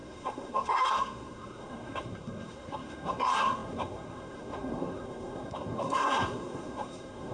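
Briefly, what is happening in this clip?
Hen cackling after laying an egg.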